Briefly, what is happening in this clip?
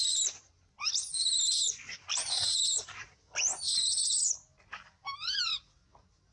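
Baby macaque crying in distress.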